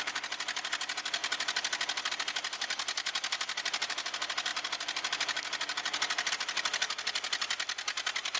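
Mauldin 1500 asphalt paver's engine running steadily with a rapid, even exhaust beat as the machine creeps forward under its own power.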